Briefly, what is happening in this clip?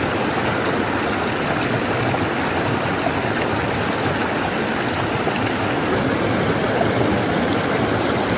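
River water flowing steadily.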